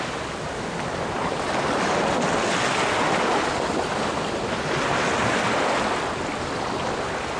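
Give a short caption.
Small sea waves breaking and washing up a sandy beach.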